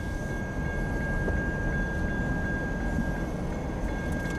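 Railroad grade crossing bell ringing with a steady, high, unbroken tone while the gates are down and the warning lights flash, over a low rumble.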